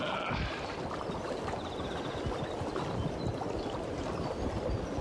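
River water rushing steadily, with a short louder burst of noise in the first half-second.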